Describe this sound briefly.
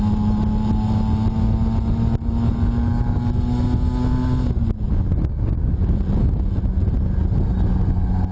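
Aprilia RS SP motorcycle's two-stroke engine heard from the bike itself, pulling hard up through the gears.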